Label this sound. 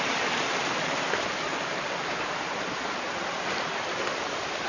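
stream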